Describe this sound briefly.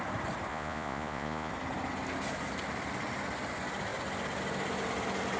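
A 2014 GMC Sierra's 5.3-litre V8 idling steadily, heard from beside the truck.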